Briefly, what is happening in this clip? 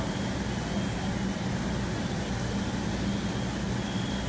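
Fire apparatus engine running steadily at the fire scene, a low even drone that does not change.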